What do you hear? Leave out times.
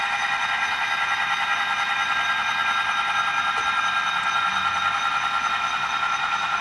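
Model diesel locomotive's sound decoder playing a diesel engine through its small speaker.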